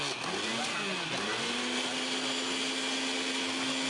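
Signora NutriBlend personal blender motor chopping fruit. For about the first second and a half it is pulsed, speeding up and slowing down about twice a second, then it runs steadily at full speed.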